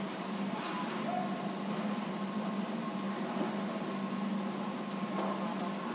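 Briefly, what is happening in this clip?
Steady machine running noise: a constant low hum under an even hiss, with a few faint clicks.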